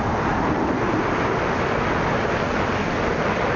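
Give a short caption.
FPV drone's electric motors and propellers humming at a steady pitch, picked up by the onboard camera.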